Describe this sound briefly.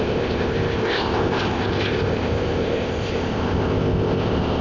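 Jet engines of a Boeing 737 airliner at low power, a steady loud roar with a held mid-pitched hum, as the aircraft slows on the runway and taxis.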